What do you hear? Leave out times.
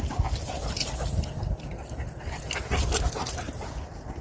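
Dogs playing, panting and scuffling on grass, with scattered short rustles and a low steady rumble underneath.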